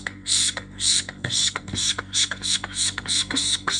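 A person making rhythmic hissing mouth sounds, short sharp bursts about two a second, like a beatboxed hi-hat.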